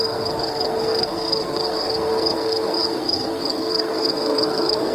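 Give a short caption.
Rapid, steady pulsing trill of crickets or similar field insects.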